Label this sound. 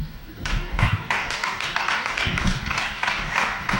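clapping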